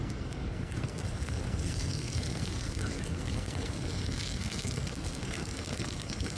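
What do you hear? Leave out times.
Split-log wood fire burning, with irregular crackles and pops and a low rumble of the flames underneath.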